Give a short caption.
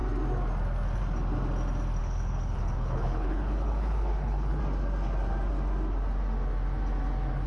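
Universal U650 tractor's four-cylinder diesel engine running steadily while driving across a field, heard from inside the cab.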